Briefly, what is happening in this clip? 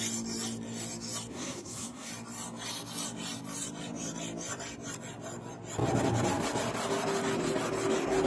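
Hand-held abrasive block rubbed back and forth along a steel knife blade, grinding and polishing its face.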